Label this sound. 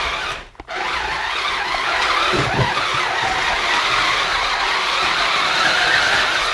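RC vehicle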